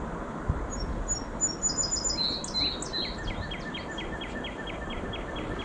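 Small songbirds singing: a high twittering phrase, then a few louder clear notes about two seconds in, then a long run of short notes repeated at about four a second, over a steady background hiss.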